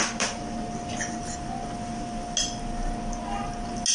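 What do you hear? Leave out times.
Scattered light clicks and clinks of eating utensils against ceramic bowls.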